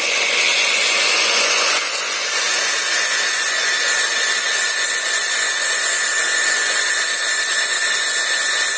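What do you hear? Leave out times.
Angle grinder running with a P120 sanding disc on a rubber backing pad, sanding an aluminium alloy wheel rim down to bare metal to clear the oxide film before welding. It is a steady high whine over the hiss of the abrasive, changing tone a few times as the load on the disc varies.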